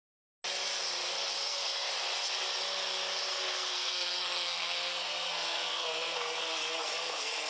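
Second-generation Dodge Ram's turbocharged Cummins diesel running flat out under full load, pulling a weight-transfer sled: a steady engine note with a thin high whistle over it. Right at the end the engine drops off and the whistle falls in pitch.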